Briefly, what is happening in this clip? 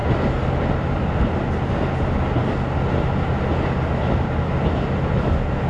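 Diesel railcar running at speed, heard from inside the carriage: a steady low engine drone under the rumble of the wheels on the rails, with occasional light clicks from the track.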